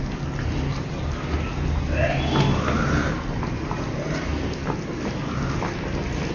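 Fish curry simmering in a kadai, a faint bubbling with light clicks and scrapes of a steel spatula in the gravy. A brief call in the background about two and a half seconds in.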